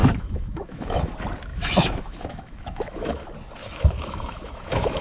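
Wind rumbling on the microphone of a camera worn by an angler in a small boat, with scattered knocks and rattles from handling the spinning rod and reel; the sharpest knock comes about four seconds in.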